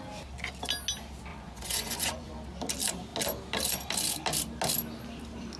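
Ratchet wrench clicking in short irregular runs, with metal clinks, as the nut on a jeep's tie rod end ball joint is worked.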